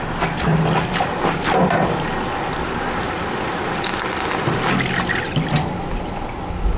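Battered lotus stem sticks deep-frying, the oil sizzling steadily in a commercial deep fryer. A few sharp metallic clatters from the wire fry basket come about a half to one and a half seconds in and again around four and a half seconds in, as the basket is handled and lifted to drain.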